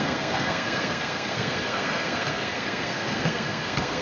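Steady ambient noise of an open-air football stadium during the pre-match warm-up: an even wash of sound with no distinct kicks or voices standing out.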